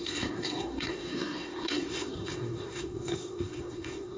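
Hands kneading and pressing soft mashed potato and paneer dough on a stainless steel plate: faint rubbing with a few light taps and clicks against the steel, the sharpest a little under two seconds in. A steady low hum runs underneath.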